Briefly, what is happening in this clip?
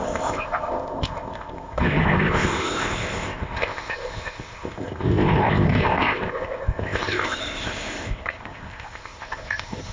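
Scuba diver breathing underwater through a regulator.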